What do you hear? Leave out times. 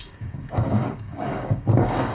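Silicone spatula scooping thick hot process soap and plopping it into a wooden loaf mold.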